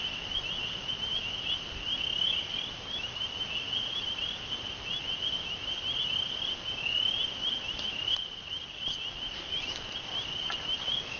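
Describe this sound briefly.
A continuous chorus of chirping insects, such as crickets, pulsing steadily at one high pitch.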